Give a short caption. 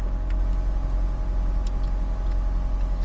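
Steady low hum inside a car cabin, with a few faint clicks as soda is gulped from a plastic bottle.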